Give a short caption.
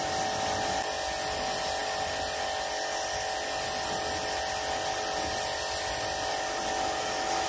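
Pressure washer running: a steady motor whine over the hiss of the water jet.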